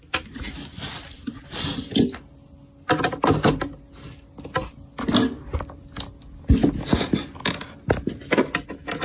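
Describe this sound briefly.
A hand-held Phillips screwdriver turning a screw into a particleboard furniture panel: irregular clicks and scrapes of the metal tip in the screw head. Two sharper metal clicks with a brief ring stand out.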